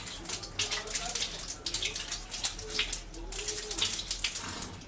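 Water boiling hard in a steel kadai with fish dumplings poaching in it: a dense, irregular bubbling and popping.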